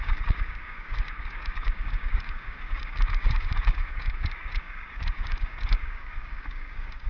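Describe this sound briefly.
Mountain bike rolling fast down a dirt trail, heard from a camera mounted on the bike: a constant rumble of tyres and frame jolting over bumps, with wind rushing past the microphone.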